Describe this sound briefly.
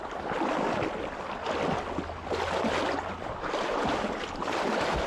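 Dry grass and brush rustling and swishing in uneven surges, with crackles, as a hunter pushes through cover on foot.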